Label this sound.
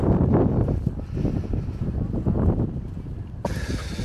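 wind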